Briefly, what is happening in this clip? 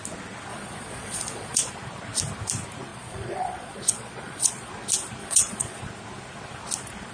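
Scissors snipping as they trim the loose ends of a yarn pompom to shape.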